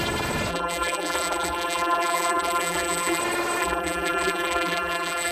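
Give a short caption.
Ultrasport 496 light helicopter running steadily through lift-off and a low hover. Its engine and rotors give a loud, even, pitched drone with a thin high whine above it, holding the same pitch throughout.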